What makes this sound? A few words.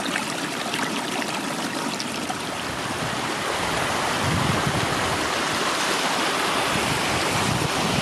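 stream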